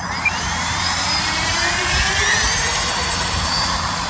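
Electric brushless motor and propeller of a small RC warbird (FMS 750mm A6M3 Zero on a 3S battery) throttling up for a takeoff roll: a high whine that starts suddenly, with its pitch gliding up and down as the throttle changes.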